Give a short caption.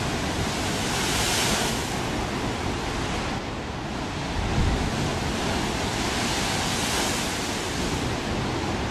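Ocean surf breaking against a rocky shoreline.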